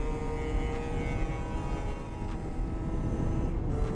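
Stock 50cc two-stroke dirt-bike engine running at steady, high revs while riding, its pitch holding level. Wind buffets the helmet camera's microphone.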